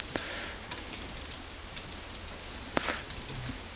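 Computer keyboard typing: scattered, irregular keystrokes, with one sharper click about three seconds in, over a steady low hum.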